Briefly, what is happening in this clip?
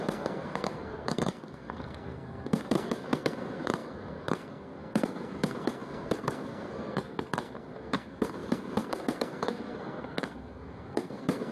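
Fireworks display: aerial shells bursting in a rapid, irregular run of sharp bangs with crackling between them.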